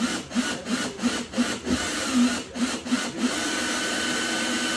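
Hand sawing: quick back-and-forth strokes, about three a second. About three seconds in, the strokes give way to a steady rushing noise with a thin whine.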